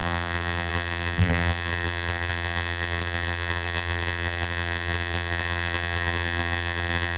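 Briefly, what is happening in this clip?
Heavy equipment engine running steadily at a raised speed.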